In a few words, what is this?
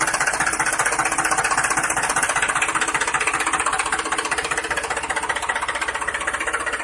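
tractor engine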